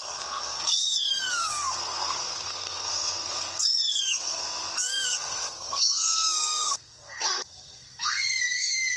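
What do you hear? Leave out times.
A small kitten mewing repeatedly.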